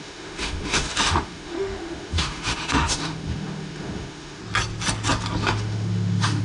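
Kitchen knife slicing a red bell pepper into strips on a plastic cutting board: a series of light knife taps on the board, coming closer together about four and a half seconds in. A low steady hum rises behind them at the same point.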